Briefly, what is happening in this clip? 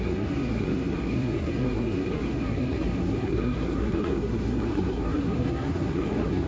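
Steady cabin noise inside a Boeing 757-300 on approach: an even, loud rumble of engine and airflow heard from a window seat over the wing, with faint steady tones above it.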